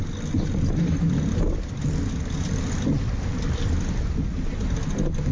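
Strong wind buffeting the microphone aboard a sailboat under way, a steady loud rumble.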